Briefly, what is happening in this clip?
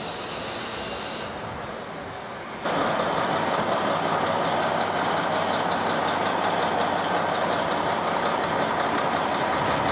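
A JR Hokkaido KiHa 40 diesel railcar pulls in alongside a station platform, its wheels and brakes squealing as it slows.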